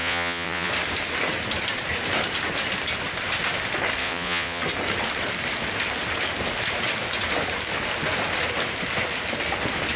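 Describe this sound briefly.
Hail and rain falling hard: a dense, steady mass of small clicks as hailstones strike the ground, metal patio furniture and leaves.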